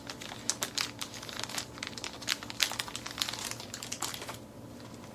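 Small clear plastic zip bag crinkling and rustling as it is handled, in a run of quick crackles that thins out about four and a half seconds in.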